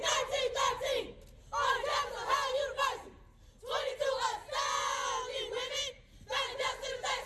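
A group of women shouting a chant in unison, in about four short phrases with brief pauses between them.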